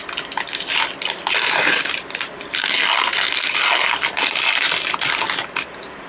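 Plastic wrapping crinkling and tearing as a sealed trading-card package is opened by hand. The crinkling is busiest and loudest in the middle, then dies down near the end.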